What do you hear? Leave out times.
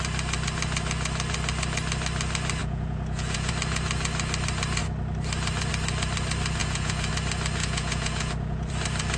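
Diesel engine of a Bobcat E32i mini excavator idling steadily.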